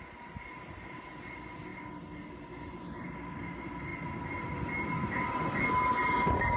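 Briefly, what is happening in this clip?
Electric multiple-unit commuter train (Bombardier MR-90) pulling into a station and rolling past, growing louder as it nears.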